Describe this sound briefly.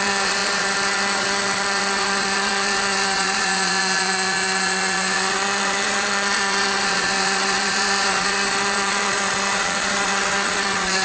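Brushless outrunner electric motor (Hawking 2826, 2200 Kv) spinning a 6x4 APC pusher propeller in flight, heard up close from on board the plane. It gives a constant whine that holds a nearly steady pitch with a hiss of rushing air.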